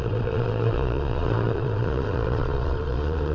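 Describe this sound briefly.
Pure Stock dirt race car's engine running steadily at low, even revs, heard from inside the car's cockpit.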